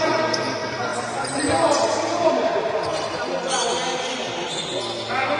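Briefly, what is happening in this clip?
Indoor futsal play echoing in a large hall: shoes squeaking on the court, the ball struck a few times, and players shouting.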